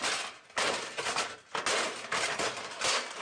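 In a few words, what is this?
knife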